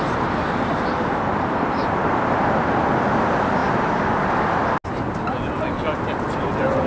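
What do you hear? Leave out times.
Steady road traffic noise from busy roads below the bridge.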